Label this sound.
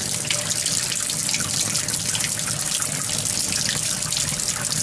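washing machine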